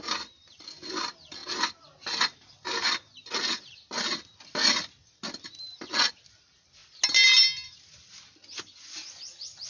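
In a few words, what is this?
broom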